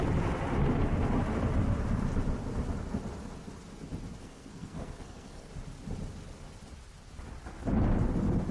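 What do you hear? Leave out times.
Thunderstorm: steady rain under continuous low, rolling thunder.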